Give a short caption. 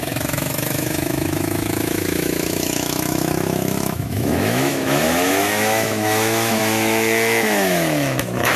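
Suzuki Carry minibus engine revved through a loud aftermarket exhaust. After a steady idle, the revs climb, hold and fall back.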